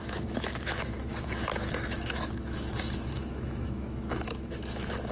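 Cardboard box of 7.62x39 rifle cartridges being opened and handled: soft scuffing and rustling of the cardboard with a few light clicks, the sharpest a little under two seconds in.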